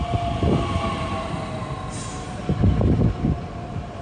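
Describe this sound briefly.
DB Class 442 (Bombardier Talent 2) electric multiple unit pulling into a station and slowing.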